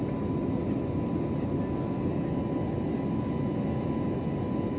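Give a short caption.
Steady cabin noise of a jet airliner in flight: the hum of the turbofan engines and rushing airflow, heard from inside the passenger cabin, with a faint steady high tone running through it.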